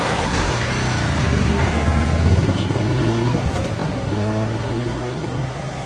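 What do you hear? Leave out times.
Ducati 999's L-twin engine revving as the bike pulls away.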